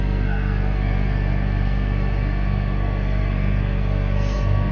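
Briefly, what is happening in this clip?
Dust test chamber running with a steady electrical hum.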